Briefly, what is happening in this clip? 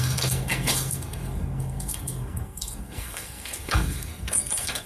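Harbor Breeze 42-inch ceiling fan running.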